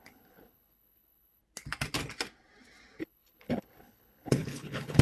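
Small clicks and rattles of pliers and a soldering iron being handled while solder wire is wrapped around the iron's tip. There is a cluster of clicks about two seconds in and a louder clatter near the end.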